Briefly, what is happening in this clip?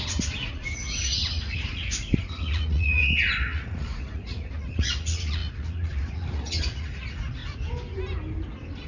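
A small flock of zebra finches calling: many short calls, one after another, with no steady rhythm.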